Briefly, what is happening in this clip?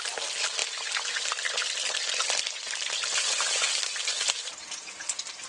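Chicken leg pieces frying in hot oil in an iron wok, a steady sizzle and crackle of spattering oil.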